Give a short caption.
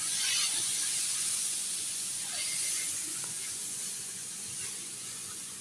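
Diced chicken sizzling in hot ghee in a metal wok, a steady hiss.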